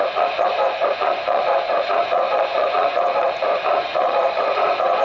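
HO-scale model train running along the track, heard from on board: a steady mechanical hum from the motor and gearing, with a rapid, irregular clicking of wheels over the rails.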